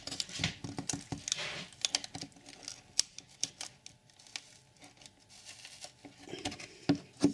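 Irregular small clicks, taps and scrapes of a model railway platform's wooden base being worked at by hand to prise it up, with a louder cluster of clicks near the end. The platform won't budge: glue around its edges is holding it.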